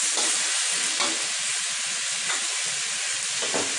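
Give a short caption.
Chinese kale leaves, stems and pork stir-frying in a wok: a steady sizzle, with frequent sharp scrapes and taps of a metal spatula against the wok as the food is tossed.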